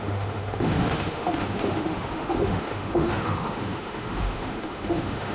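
A spatula stirring and lifting vegetable Maggi noodles in a cooking pan, with faint scraping and a few light knocks against the pan, starting about half a second in, over a low simmer.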